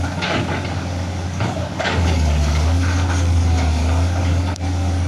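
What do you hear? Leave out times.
Komatsu hydraulic excavator's diesel engine running under working load, its drone dropping and rising as the machine swings and digs into karst rock. Scattered sharp knocks and scrapes of the steel bucket against the rock.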